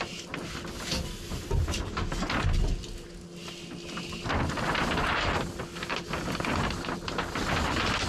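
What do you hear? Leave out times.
Aluminium-foil vapour barrier crinkling and rustling as it is handled and taped along the ceiling seams, with irregular crackles and a few knocks. A faint steady hum runs underneath.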